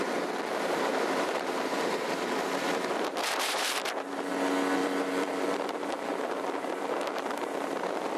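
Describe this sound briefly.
Motorboat engine running steadily at cruising speed, with a constant rush of wind and water.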